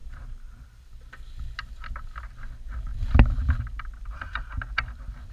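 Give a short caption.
Handling noise on a head-mounted camera microphone: rustling and knocks of riding gear and gloves against the mic over a low rumble, with three louder thumps.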